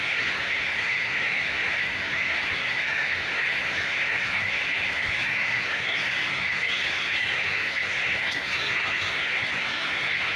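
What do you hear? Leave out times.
Forest ambience: a steady, high-pitched chirring chorus of wild creatures, a fast run of short repeated notes.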